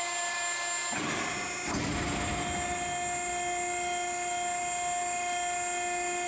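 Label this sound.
pallet inverter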